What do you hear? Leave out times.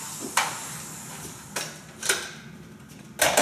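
Nerf Hail-Fire motorized blaster firing foam darts in quick bursts, its flywheels whirring. Single sharp plastic clicks come in between as the magazines are handled.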